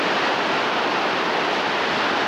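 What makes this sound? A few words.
river rapids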